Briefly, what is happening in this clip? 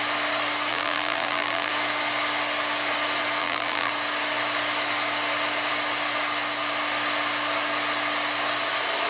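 Hair dryer running steadily at constant motor speed, a continuous rush of air with a steady low hum, blowing up a tube to keep a ping-pong ball aloft.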